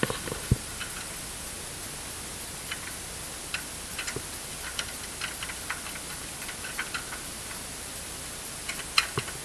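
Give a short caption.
Light metal clicks and knocks from handling a door's mortise lock with a screwdriver at its faceplate.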